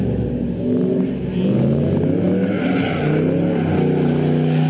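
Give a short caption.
Car engine revving hard, its pitch rising and falling again and again.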